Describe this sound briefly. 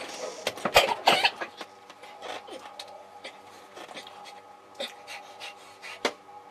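A man gasping and choking.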